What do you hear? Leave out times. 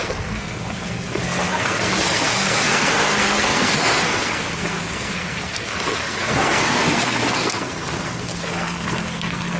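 Water sloshing and rushing, swelling and easing in waves, with a low steady hum underneath.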